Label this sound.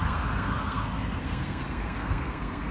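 bird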